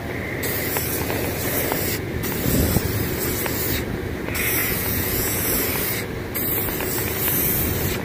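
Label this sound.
spray can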